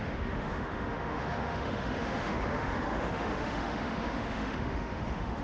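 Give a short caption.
Rushing wind and road noise from riding a bicycle, wind buffeting the camera microphone.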